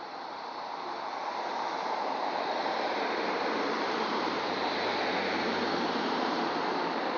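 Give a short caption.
A car approaching along the street.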